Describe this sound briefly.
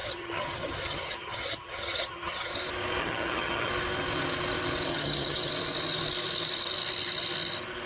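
Wood lathe running while a hand-held turning chisel cuts into the spinning wooden blank, a steady scraping hiss of shavings peeling off over the hum of the lathe's motor.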